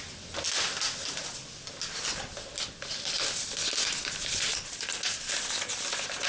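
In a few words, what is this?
paper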